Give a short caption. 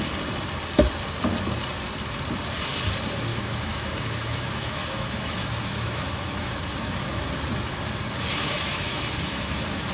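Baingan bharta of mashed roasted eggplant and onion-tomato masala sizzling as it fries in a pan.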